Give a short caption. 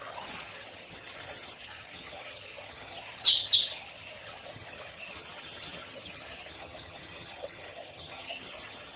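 A caged kolibri ninja sunbird singing loudly.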